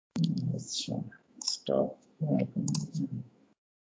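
Speech only: a man's voice speaking a few short words, with dead silence before and after.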